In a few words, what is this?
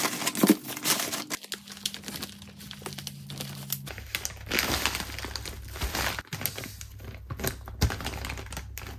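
plastic bag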